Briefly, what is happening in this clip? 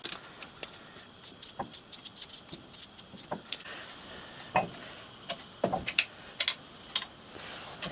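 Metal parts of a miniature steam locomotive's frame being handled and taken apart: irregular clinks, clicks and knocks of steel components, with a few louder clanks.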